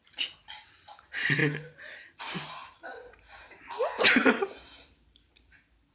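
Several short, explosive bursts of coughing and spluttering, the loudest about four seconds in: people reacting to the sourness of a bitten lime.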